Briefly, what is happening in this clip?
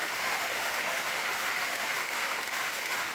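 Large theatre audience applauding an ovation.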